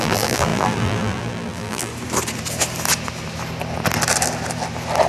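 Scattered sharp clicks and light knocks from hands moving tools and small metal parts, over a steady low hum.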